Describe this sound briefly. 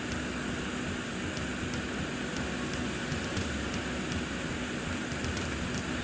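Steady rumble of highway traffic and idling vehicle engines.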